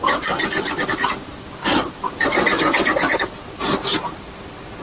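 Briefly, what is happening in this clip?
Felt-tip pen drawing dots and short lines on paper, faint, in several short runs of quick strokes with pauses between them.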